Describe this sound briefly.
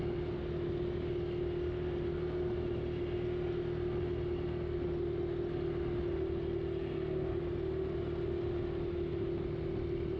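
A vehicle engine running at a steady speed, a constant drone with a strong steady hum.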